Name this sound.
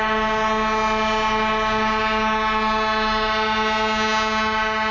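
ship horn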